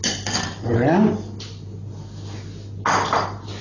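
Metal spoon and fine-mesh sieve clinking as they are set down in a bowl: a couple of quick clinks at the start, then another clink or knock about three seconds in.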